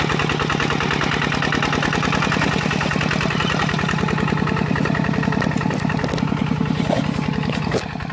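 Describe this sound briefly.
Kubota RT140 Plus walking tractor's single-cylinder diesel engine running steadily with a fast, even chugging beat while working in mud.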